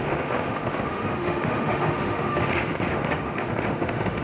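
Small river speedboat under way: its engine runs with a steady hum, mixed with wind buffeting the microphone.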